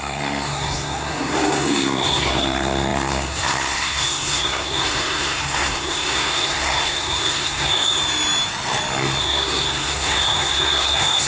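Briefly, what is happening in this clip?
Mikado Logo 600 SE electric RC helicopter in flight: a steady high whine from the motor and drive over the rotor noise, which swells and fades in loudness as the helicopter banks and passes.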